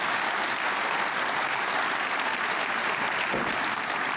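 Snooker audience applauding, starting abruptly and holding steady.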